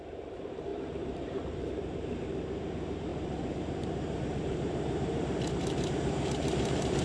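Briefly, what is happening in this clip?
British Rail Class 37 diesel-electric locomotive's English Electric V12 engine working under power as it approaches, passes close by and draws away with the rail head treatment train.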